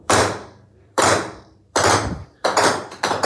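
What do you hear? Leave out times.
Golf balls dropped and bouncing on a bare concrete floor, each bounce a sharp tap.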